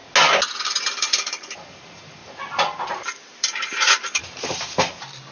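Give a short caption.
Brass rods and a steel hinge block of a homemade compass being handled and fitted together. Short metal clicks and taps mixed with brief scraping and rubbing, in irregular bursts.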